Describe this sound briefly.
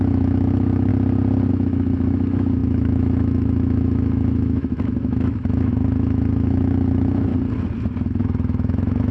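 Yamaha XTZ 750 Super Ténéré's parallel-twin engine running steadily under way off-road, easing off briefly a few times, with scattered knocks and clatter from the rough track.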